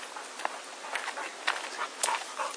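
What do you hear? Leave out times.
Footsteps on a paved path mixed with short, irregular sounds from a dog passing close by, with scattered clicks throughout.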